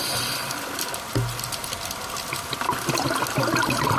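Underwater sound through a camera housing: a steady crackle of fine clicks, with bubbling water that grows louder over the last second or so.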